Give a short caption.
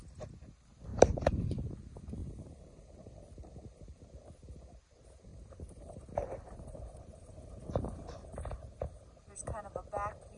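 Wind rumbling on a handheld phone microphone.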